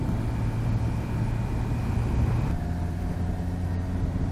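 Honda CBR650F's inline-four engine running steadily on the move. Its note changes about two-thirds of the way through as the bike turns onto a side street.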